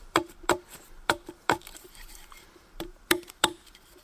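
Gransfors Wildlife Hatchet making light, quick chops into a wooden tent peg, thinning its sides: about eight sharp knocks in quick succession, each with a brief ring, a pause of about a second, then three more.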